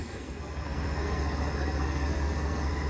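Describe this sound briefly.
Train on the rails.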